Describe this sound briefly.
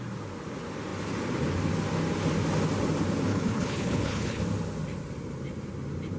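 Surf breaking and wind buffeting the microphone, with the twin outboard motors of a ski boat running under throttle as it powers out through the waves; one motor is, by the onlooker's ear, not sounding nice.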